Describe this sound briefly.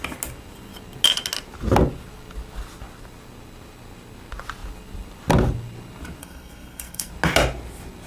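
Irregular knocks, clicks and rustles of handling close to the microphone.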